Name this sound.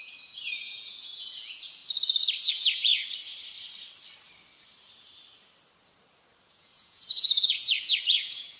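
songbird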